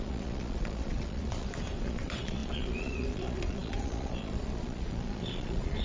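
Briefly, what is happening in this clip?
Coconut cake batter being poured and scraped with a wire whisk from a glass bowl into an aluminium tube pan: faint scattered clicks and taps over a steady background hiss.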